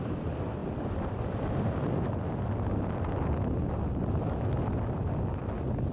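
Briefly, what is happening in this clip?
Supermoto motorcycle engine running under way on a country road, mixed with heavy wind noise on the helmet-mounted microphone.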